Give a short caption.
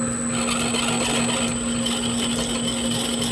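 Small vintage lathe running with its steady motor hum and whine while a D-bit bores a hard bronze bar.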